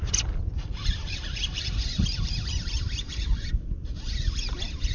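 A brief swish of the cast near the start, then a fishing reel being cranked to retrieve the lure: a rapid whirring-clicking of the reel gears in two stretches with a short pause between them.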